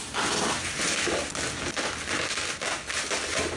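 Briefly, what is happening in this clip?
Plastic parcel wrapping crinkling and rustling as it is cut open and pulled apart by hand, in irregular bursts.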